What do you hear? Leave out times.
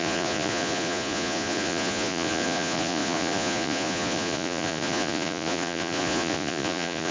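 Corn mill machinery running: roller mills and the pneumatic conveying system blowing meal through the overhead pipes and cyclones, a steady loud whooshing drone with a thin, steady whine above it.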